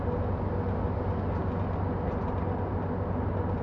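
TU7A narrow-gauge diesel locomotive under way, heard inside its cab: a steady low diesel drone with running noise and a faint steady higher tone above it.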